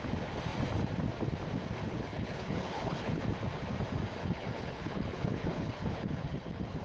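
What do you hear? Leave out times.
Passenger train hauled by an Alco RSD-39 diesel locomotive running at speed, heard from on board: a steady, even rolling noise of the train on the track.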